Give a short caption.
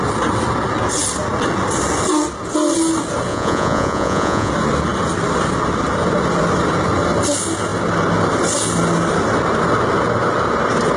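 Heavy truck's diesel engine running steadily as the tractor and tipper semi-trailer manoeuvre at low speed.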